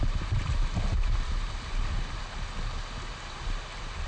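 River water rushing and gurgling over shallow riffles around a kayak's hull, with heavier low thuds in the first second or so.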